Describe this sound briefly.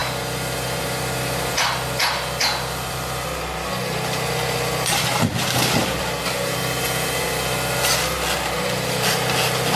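JCB tracked excavator engine running steadily while its demolition grab breaks and shifts brick and concrete rubble, giving repeated sharp knocks and cracks.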